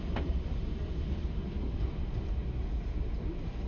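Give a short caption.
Interior of an MTR K-train, a Hyundai Rotem electric multiple unit, running through a tunnel: a steady heavy rumble of wheels on rail, broken by a few sharp clicks.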